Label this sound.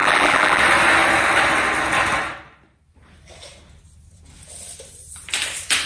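wood scraping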